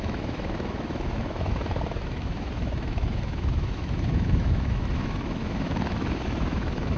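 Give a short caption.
MV-22 Osprey tiltrotors running on the ground with proprotors turning: a steady, dense rotor and turbine noise, heavy in the low end, that swells and eases slightly.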